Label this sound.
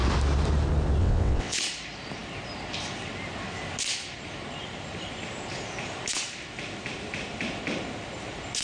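air pistol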